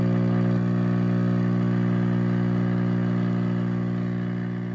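Admiral 6F11-N tube radio-phonograph's speaker giving a loud, steady mains hum, a buzz rich in overtones, easing slightly toward the end. The hum is the sign of failed power-supply filter capacitors.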